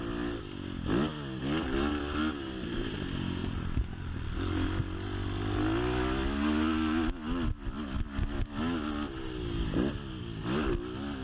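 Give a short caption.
BHR 300 R motocross bike engine, heard from on board, revving up and falling back again and again as the bike is ridden round the track.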